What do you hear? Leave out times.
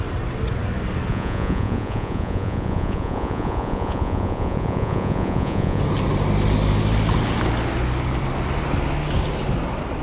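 Street traffic noise on a rain-wet night under a steady low rumble.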